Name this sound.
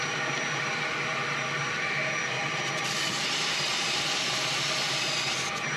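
hole saw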